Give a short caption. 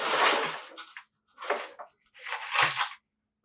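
Four short bursts of rustling, clattering handling noise with dead silence between them.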